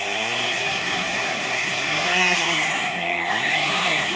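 Chainsaw running, its engine revving up and down again and again, as when throttled while cutting into a tree.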